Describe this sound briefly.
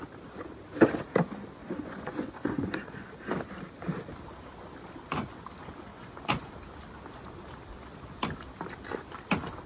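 Water poured out of a plastic bucket onto soil in two long pours, after a few scattered knocks.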